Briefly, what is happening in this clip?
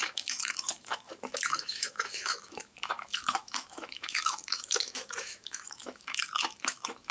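Close-miked chewing and biting of pork kimchi stew with ramen noodles and rice: continuous irregular mouth clicks and smacks.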